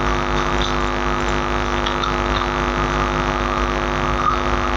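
Steady electrical mains hum picked up by the microphone, with a few faint short clicks from a computer mouse.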